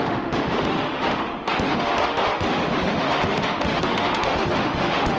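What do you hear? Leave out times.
Fireworks display going off in a dense, unbroken barrage of overlapping cracks and bangs, with aerial bursts and rising stars.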